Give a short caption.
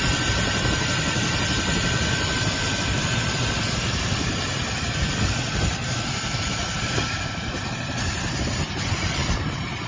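Mil Mi-8-family twin-turbine helicopter running on the ground with its rotor turning: a steady, loud rumble of rotor and engine with a thin high whine over it.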